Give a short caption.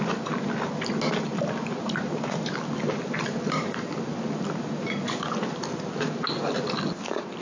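Wooden spoon mixing and scooping sauced rice with cockles on a ceramic plate: wet, sticky squishing with many small irregular clicks.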